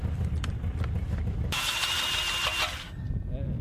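Snowmobile riding over the ice with a heavy low rumble. About halfway through it gives way abruptly to an ice auger boring into the ice, with a steady high whine.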